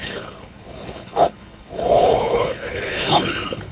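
A woman yawning: a quiet breathy intake, then a longer breathy exhale about two seconds in, with a few small mouth and breath sounds.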